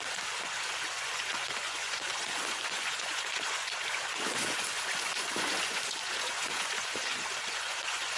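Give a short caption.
Rain falling steadily, with many individual drops ticking close by, over the rush of a shallow rocky river.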